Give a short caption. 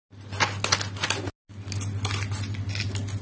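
Tilapia being scaled on an aruvamanai blade: a run of short, irregular rasping scrapes as the fish is drawn against the edge, over a steady low hum.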